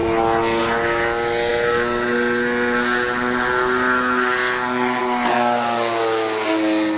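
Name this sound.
model airplane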